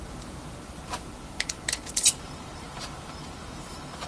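Painting tools working on a canvas: a few short, sharp scrapes and clicks, the loudest cluster just past two seconds in, over a faint steady room hiss.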